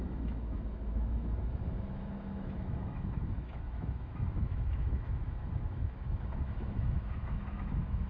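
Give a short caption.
Plow truck driving, with a steady engine hum over a heavy low rumble and scattered faint rattles.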